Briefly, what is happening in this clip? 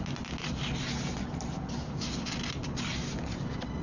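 Pages of a CD album's photo book being turned by hand one after another, with repeated short paper rustles and slides. A steady low hum sits underneath.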